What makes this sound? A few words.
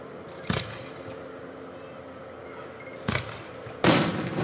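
fireworks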